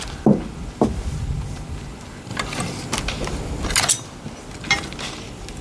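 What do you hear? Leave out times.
Cutlery and dishes clinking as people eat: scattered light clinks and knocks of utensils against plates and glass.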